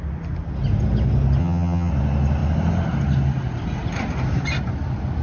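Pickup truck engine revving as it reverses quickly with a round hay bale in the bed, getting louder about half a second in and easing off a couple of seconds later. A couple of short knocks follow about three and a half to four and a half seconds in, as the truck brakes and the bale shifts back in the bed.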